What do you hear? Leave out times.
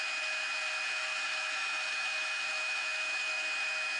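CNC router's 0.75 kW spindle running at a steady high whine while a 2 mm end mill cuts aluminium angle in shallow passes, with a lower cutting tone that comes and goes as the tool moves through the metal.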